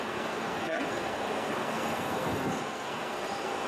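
Steady rushing noise of city street traffic, with a low rumble swelling and fading about two and a half seconds in as a vehicle passes.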